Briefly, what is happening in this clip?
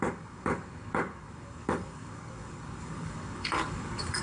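A hammer striking oyster shells on a concrete slab, pulverizing them into small fragments.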